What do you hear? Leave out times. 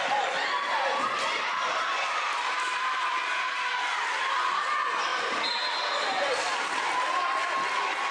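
A basketball being dribbled on a hardwood court under a continuous noise of a cheering, shouting gym crowd.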